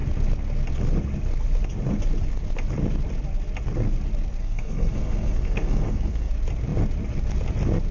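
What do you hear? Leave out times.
A vehicle driving slowly over a muddy, flood-washed road, heard from inside the cab: a steady low engine and road rumble with many irregular small knocks and patters.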